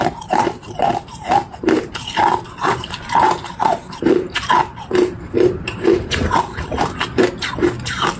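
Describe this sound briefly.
Hard ice cubes dusted with matcha powder being bitten and crunched in the mouth, close up, with one sharp crunch after another.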